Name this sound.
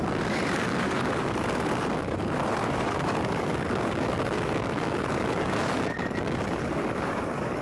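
wind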